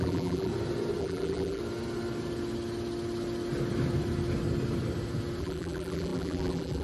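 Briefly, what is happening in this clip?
Hydraulic power unit of a metal baler running: an electric motor driving a hydraulic piston pump with a steady hum.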